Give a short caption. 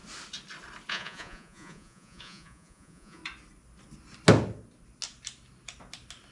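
Hand tools working on a car engine: scattered metallic clicks, knocks and rattles as parts are tightened and fitted.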